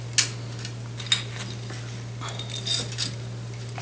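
Metal clicks and light clinks from a Remington 870 pump shotgun's parts being handled at the magazine tube: a click about half a second in, another just after a second, then a short run of ringing clinks around three seconds.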